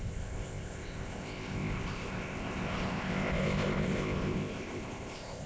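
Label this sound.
vehicle engine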